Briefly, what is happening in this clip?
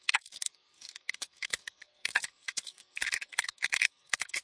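Clicks and knocks of a tape measure and tools being handled on a metal base plate on a workbench.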